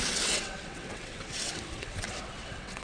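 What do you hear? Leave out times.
Cardboard box and its plastic wrapping being handled and the tape on its lid picked at: scattered rustles, scrapes and light clicks.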